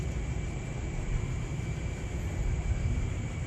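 Steady outdoor night background: a low rumble under an even hiss, with a faint, thin, steady high tone running through it.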